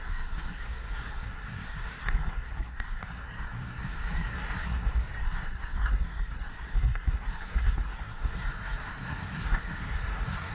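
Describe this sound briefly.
Wind buffeting the microphone of a mountain bike descending a dirt trail at speed, with steady tyre noise on the dirt and frequent sharp rattles and knocks from the bike over bumps.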